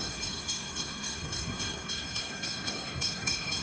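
Westinghouse hybrid mechanical level crossing bells ringing rapidly, about five strokes a second, with a low rumble underneath.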